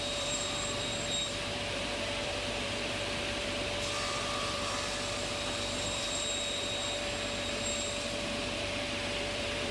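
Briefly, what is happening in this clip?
Sliding-table saw's motor and blade running steadily, a constant whirring hum with one steady tone through it.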